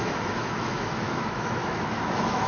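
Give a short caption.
Jet airliner engines running at taxi power: a steady rush with a faint high whine.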